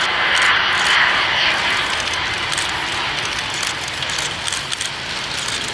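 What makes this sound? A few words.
jet airliner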